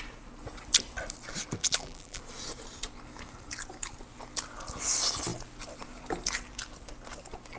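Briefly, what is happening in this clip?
Close-miked chewing and wet lip-smacking of a person eating grilled yellow croaker and rice.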